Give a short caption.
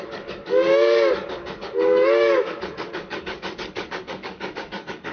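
Durango & Silverton narrow-gauge steam locomotive working toward the listener with a fast, steady beat of exhaust chuffs that grows louder as it approaches.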